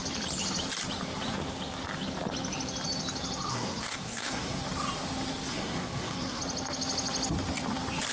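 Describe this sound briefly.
Camera shutter firing in rapid bursts.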